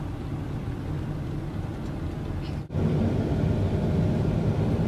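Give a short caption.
VW T5 van driving on a snow-covered road, heard from inside the cab: a steady low engine drone and the rumble of studded winter tyres.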